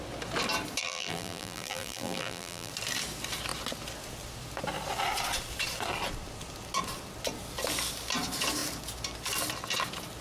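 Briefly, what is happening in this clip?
Metal tongs clacking and scraping against a plastic cutting board and a stainless steel pot as raw blue crabs and shrimp are pushed off the board and drop into the pot, in irregular knocks and clatters. Under them runs a steady hiss from the steaming pot.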